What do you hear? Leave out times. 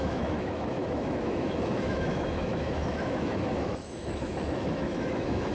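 Empty ethanol tank cars of a long freight train rolling past close by: a loud, steady rumble of steel wheels on rail.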